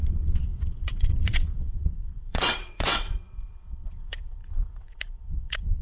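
Two quick 9 mm shots from a Glock 45 pistol about two seconds in, each with a metallic ringing after it. Several light clicks follow near the end as the pistol is handled.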